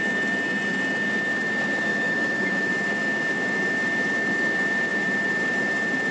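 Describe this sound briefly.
Helicopter in flight, heard from inside the cabin: a loud, steady engine drone with a high, steady whine on top.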